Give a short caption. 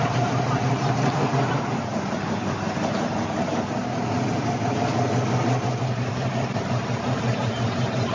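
Metal lathe running, turning a steel truck shaft part against the cutting tool.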